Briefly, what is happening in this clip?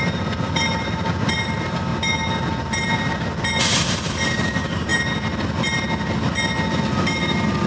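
Amtrak GE Genesis diesel locomotives pulling a passenger train slowly out of a station.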